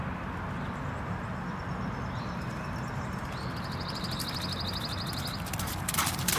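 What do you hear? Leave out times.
Outdoor ambience beside floodwater: a steady wash of noise with songbirds trilling and chirping at intervals.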